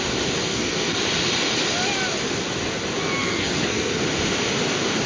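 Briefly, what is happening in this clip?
Big surf breaking and washing up a sandy beach: a steady rush of water noise that swells slightly now and then.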